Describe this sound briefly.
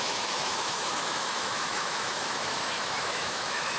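Shallow mountain stream running over stones.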